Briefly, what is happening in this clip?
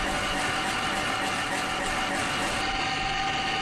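Electric motor spinning a wire brush wheel with a steady whine, as a trimmed coconut is pressed against it and the bristles scrape off its husk fibre.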